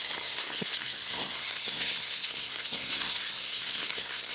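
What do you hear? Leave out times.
Short broken vermicelli and sliced onion sizzling as they fry in oil in a pot, while a metal slotted spatula stirs through them with a few sharp ticks.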